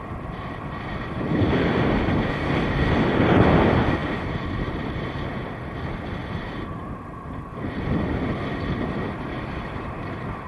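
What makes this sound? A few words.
wind noise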